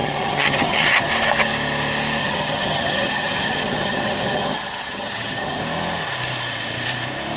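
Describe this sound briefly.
Arctic Cat 700 ATV engine running hard under load as the wheels spin in deep mud.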